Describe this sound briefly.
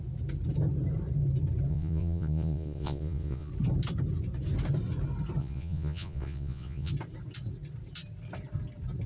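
Car interior road noise: a steady low rumble of engine and tyres on a rough paved lane, with scattered sharp clicks and rattles throughout.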